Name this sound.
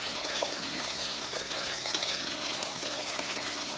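water fountain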